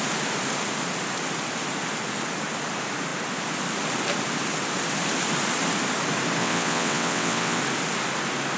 Urbanização Vila de Alva, Cantanhede, Portugal - Wind, Weeds and Trees
Sound of a windy afternoon in a field of weeds and trees.